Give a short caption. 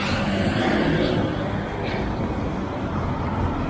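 Road traffic passing close by, heavy vehicles among it, swelling and fading as they go past.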